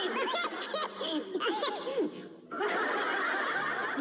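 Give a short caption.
A man laughing hard, in quick high-pitched bursts, through a live-stream microphone.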